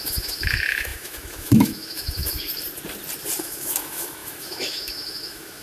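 Outdoor ambience of birds calling: a high, rapid trill repeated every couple of seconds, with a short lower call about a second in. A single sharp click is heard just under two seconds in.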